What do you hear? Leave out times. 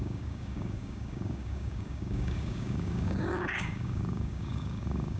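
Domestic cat purring softly in a low, steady rumble, with two brief higher sounds.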